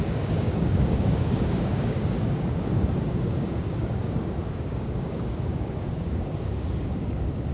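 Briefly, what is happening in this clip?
Ocean surf breaking and washing over a rocky shoreline in a steady loud rush, with wind rumbling on the microphone.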